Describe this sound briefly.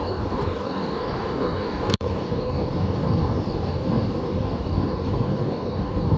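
Steady wind rush buffeting the microphone of a camera riding on a moving road bicycle, a continuous low rumble and hiss.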